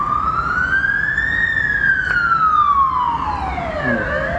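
A siren wailing in slow sweeps. Its pitch rises to a peak about one and a half seconds in, falls for nearly three seconds to a low point near the end, then starts to rise again.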